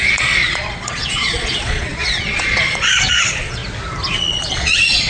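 Several aviary birds calling over one another: repeated chirps and whistles, with harsh squawks about three seconds in and again near the end.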